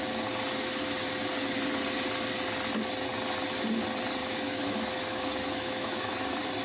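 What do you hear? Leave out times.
Wood lathe running steadily with a constant motor hum.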